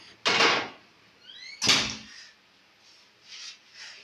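Countertop electric oven being handled: two loud clattering knocks about a second and a half apart, the second preceded by a short rising squeak.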